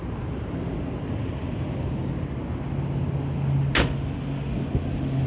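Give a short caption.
1955 Chevrolet Nomad's engine idling steadily, with wind on the microphone.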